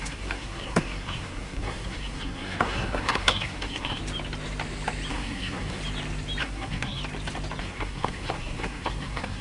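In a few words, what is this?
chicken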